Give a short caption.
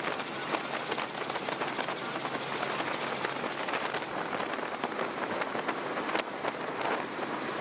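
Loud, steady engine noise with a rapid, rhythmic chatter running through it.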